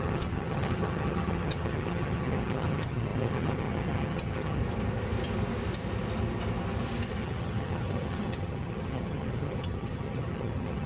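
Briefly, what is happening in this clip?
Passenger train led by an ALCO RS-3 diesel locomotive going past close by.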